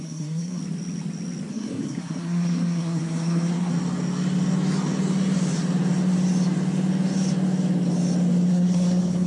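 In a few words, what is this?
engine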